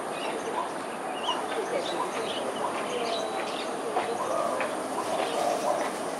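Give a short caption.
Birds calling.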